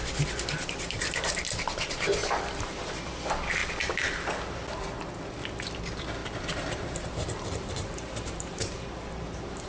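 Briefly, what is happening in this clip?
Kitchen knife scraping scales off a whole tautog (blackfish) on a wooden cutting board.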